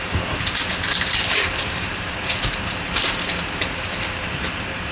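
A trading-card pack's foil wrapper crinkling and tearing as it is pulled open by hand. It comes in short rustling bursts, loudest about a second in and again about three seconds in.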